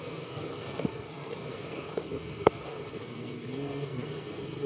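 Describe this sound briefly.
Steady rainfall, with a few sharp taps scattered through it.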